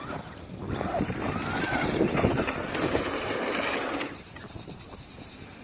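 Traxxas Slash 2WD RC truck driving over loose dirt, its motor and tyres making a rushing, hissing sound that swells about a second in and drops away sharply about four seconds in.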